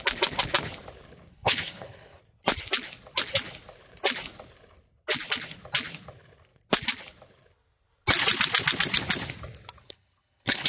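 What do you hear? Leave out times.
PSA Sabre AR-15 rifle firing in quick strings of several shots, with short pauses between strings.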